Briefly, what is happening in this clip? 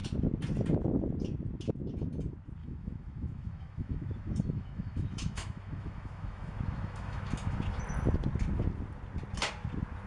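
Metal spa dolly and hot-tub slider knocking and clanking irregularly as the tipped hot tub is shifted and levered on it, over a continuous low rumble.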